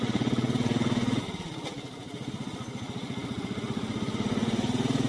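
Royal Enfield Classic single-cylinder motorcycle engine running on the move, with a fast, even thumping beat. About one and a half seconds in it eases off, then it builds gradually again toward the end.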